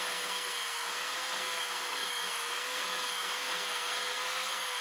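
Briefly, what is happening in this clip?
Handheld electric drill with a carbide tile-and-glass bit boring into 1/8-inch steel tubing.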